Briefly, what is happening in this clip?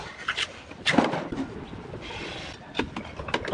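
Work sounds of laying terracotta roof tiles in mortar.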